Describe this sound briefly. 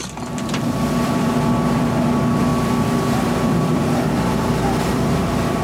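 Boat engines running steadily while the boat is under way, with water churning in the wake.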